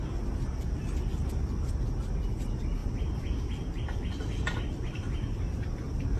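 Outdoor background noise: a steady low rumble with scattered faint high chirps and ticks, and a thin high tone for a few seconds midway.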